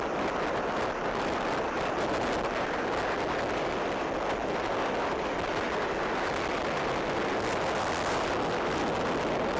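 Steady, loud wind rushing over the microphone of a moving motorcycle, with the motorcycle's engine running underneath.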